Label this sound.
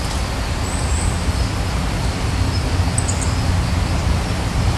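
wind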